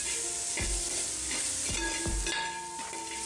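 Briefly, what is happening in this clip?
Metal spatula stirring and scraping frying onion-and-tomato masala around a large metal pot over a steady sizzle.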